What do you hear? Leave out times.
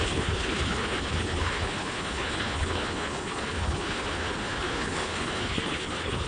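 Steady wind buffeting the microphone on the deck of the MV Coho ferry under way, over water rushing along the hull, with a low rumble beneath.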